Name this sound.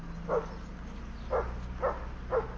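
dog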